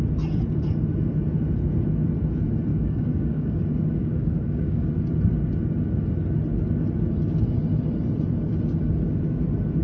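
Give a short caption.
Steady low rumble of a jet airliner's engines heard from inside the passenger cabin as the plane taxis, with a few faint clicks.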